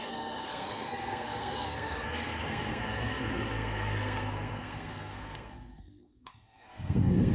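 Small 500-watt Yazuho N-1290 hair dryer running steadily on its hot setting, then dying away about five and a half seconds in, with a single click. A loud low rumble follows near the end.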